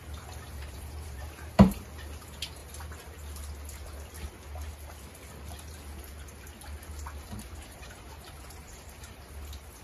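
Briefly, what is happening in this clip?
A few sharp knocks of an axe striking wood.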